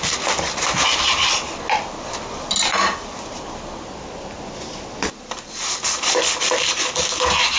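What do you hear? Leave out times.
A knife sawing through a crusty ciabatta loaf on a wooden cutting board, in repeated rasping strokes, slice after slice, with the blade clicking against the board between cuts.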